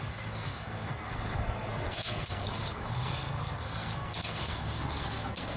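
Spinning hula hoop, which the owner calls noisy, swishing and rattling about twice a second as it circles the body. There is one sharper clack about one and a half seconds in.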